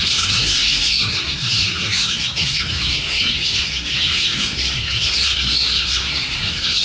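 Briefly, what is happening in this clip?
A large flock of swallows calling inside a cenote cavern: many overlapping short, high chirps and twitters, non-stop.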